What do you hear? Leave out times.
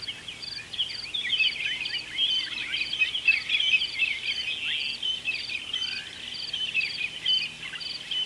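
Dense chorus of many birds chirping and twittering together.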